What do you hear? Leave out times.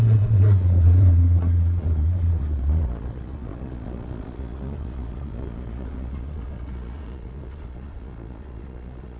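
Triumph Tiger 1200 Explorer XRT's three-cylinder engine under way.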